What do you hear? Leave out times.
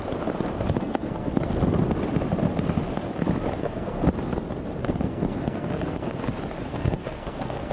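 Fireworks going off in a dense barrage: many bangs and crackles overlapping without a break.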